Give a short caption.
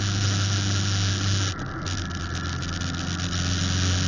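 Motorcycle engine running steadily on the move, with wind rushing over the bike.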